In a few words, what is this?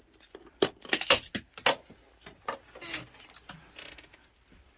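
clicks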